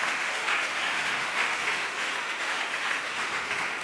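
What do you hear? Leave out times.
Audience applauding.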